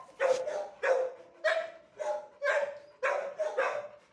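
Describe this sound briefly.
Dogs barking in a shelter's hard-walled kennel room, the barks ringing off the walls.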